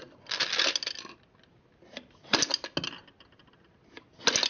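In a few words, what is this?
candy rattling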